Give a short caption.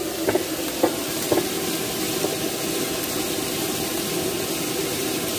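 Chopped chicken skin frying in oil in a wok, sizzling steadily.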